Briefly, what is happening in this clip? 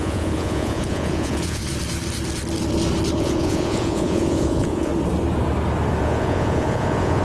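Tractor-driven thresher running while it threshes mustard plants: a loud, steady machine noise over the tractor engine's hum.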